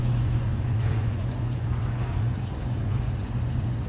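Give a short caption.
Boat engine running steadily at low speed during close-quarters manoeuvring, a constant low hum.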